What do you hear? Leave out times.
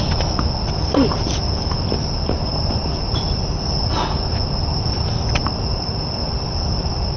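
Tennis racket strings striking the ball with sharp pops.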